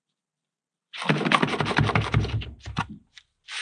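Rapid clicking and rattling of a plastic mold being worked as wet concrete is packed into it, starting about a second in and lasting about a second and a half, then a few single clicks.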